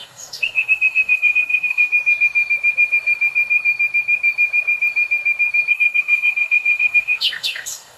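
A bird singing one long, even trill on a single high pitch, about nine notes a second, starting about half a second in and lasting some seven seconds, ending with a few quick sliding notes.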